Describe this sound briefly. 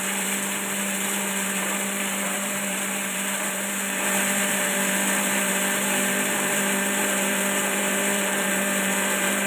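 Multifunction chopper driven by a 2 hp electric motor running steadily with a constant hum and dense whirring, its blades chopping plant material as it is fed.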